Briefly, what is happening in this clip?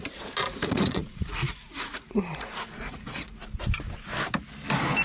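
Fishing tackle being handled and cast from a small boat: irregular clicks and knocks from a baitcasting reel and rod, with a few louder knocks, over a steady low hum.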